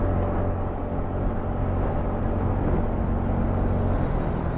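TVS Ntorq 125 scooter's single-cylinder engine running through its stock exhaust while accelerating, heard from the rider's seat. The engine note shifts a little about four seconds in.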